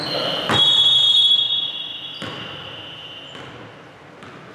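Referee's whistle: one loud, shrill blast about a second long, starting with a thud, then echoing away in the gym. Another blast begins right at the end.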